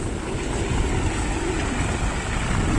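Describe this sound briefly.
Wind rumbling on the microphone over a steady wash of outdoor noise.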